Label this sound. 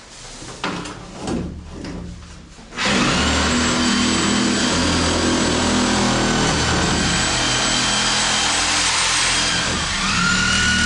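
reciprocating saw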